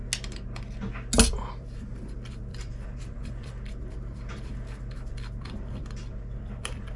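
Wrenches and carburetor parts clinking as the 13 mm float-bowl nut is undone: one louder metal clank about a second in, then light, scattered clicks and taps.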